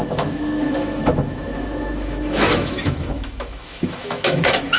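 Old TITAN elevator hum, steady, stopping a little under four seconds in, followed by a quick run of sharp clicks and clunks from the door mechanism.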